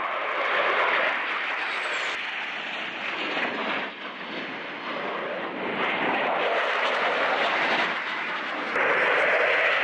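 Jet engine noise from the Thunderbirds' F-16 Fighting Falcons flying a formation demonstration overhead: a loud rushing roar that swells and eases in waves as the jets pass and climb, loudest about nine seconds in.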